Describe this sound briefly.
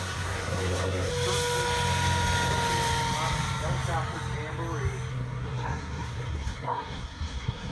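SAB Goblin 700 electric RC helicopter with a Scorpion brushless motor, flying a 3D demo: a steady motor-and-rotor whine that holds one pitch throughout, with rotor noise swelling and fading as the helicopter manoeuvres.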